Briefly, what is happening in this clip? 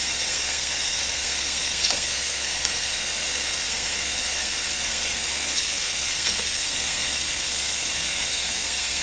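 Lego Technic model aircraft engine running, its geartrain turning the propeller with a steady whir and a high thin whine.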